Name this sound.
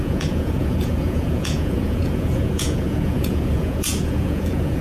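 knife sharpener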